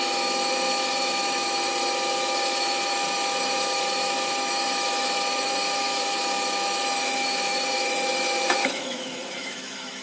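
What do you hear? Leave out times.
Metal lathe running while its tool faces an aluminium plate, a steady machine whine made of several tones.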